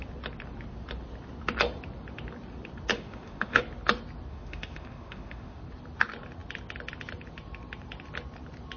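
Distributor being twisted back and forth by hand as it is seated in the engine, its shaft and housing clicking and knocking irregularly while the gear hunts to engage the oil pump drive. A few sharper clicks stand out near the middle.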